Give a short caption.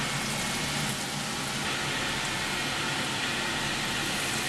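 Tempura frying in a deep fryer of hot oil.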